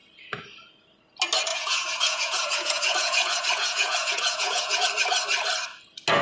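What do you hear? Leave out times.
Wire whisk beating béchamel sauce in a metal pot, with rapid scraping and clinking of the wires against the pan. A short patchy stretch comes first.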